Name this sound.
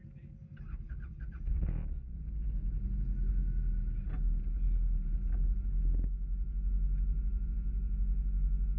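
off-road vehicle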